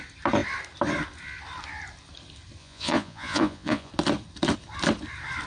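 Knife chopping green chillies: a few scattered cuts at first, then steady strokes about two a second from about two and a half seconds in.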